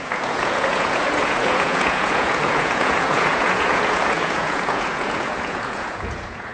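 Audience applauding, starting at once at full strength and dying away about six and a half seconds in.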